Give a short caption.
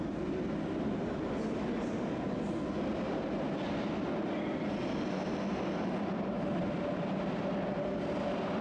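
London Underground battery locomotives approaching through the tube tunnel and running through the platform: a loud, steady rumble of wheels on rail with a steady hum over it.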